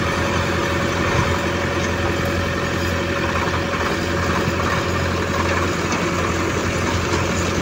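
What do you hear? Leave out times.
Sonalika farm tractor's diesel engine running steadily as it drives slowly over mud, pulling an empty trailer.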